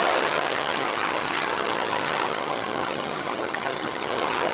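Sea waves washing against the shore, a steady rushing that is a little louder at first and eases off.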